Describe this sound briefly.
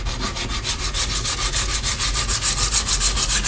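Copper printmaking plate being scrubbed by hand with an abrasive.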